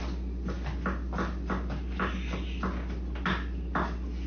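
Kitchen knife chopping onions on a cutting board: single knocks of the blade, roughly two a second and unevenly spaced.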